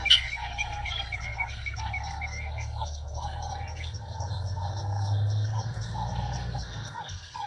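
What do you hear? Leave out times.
Frogs and birds calling together.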